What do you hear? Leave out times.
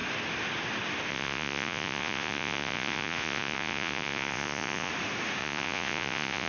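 Swollen, muddy floodwater rushing and tumbling over a drop: a loud, steady rush of water that never lets up.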